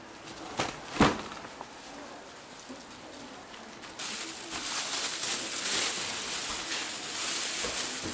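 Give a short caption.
Food-preparation noises at a gimbap stall: a handful of sharp knocks of boards and utensils.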